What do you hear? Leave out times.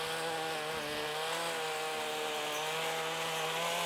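Gas-powered stick edger running, its blade cutting along a concrete curb.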